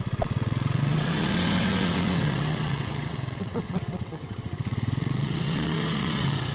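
Yamaha Mio Sporty automatic scooter's small single-cylinder four-stroke engine, the throttle opened and eased off twice so the engine note rises and falls each time.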